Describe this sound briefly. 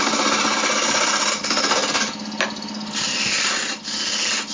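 A hand-held turning chisel cutting into a large wooden log spinning on a wood lathe.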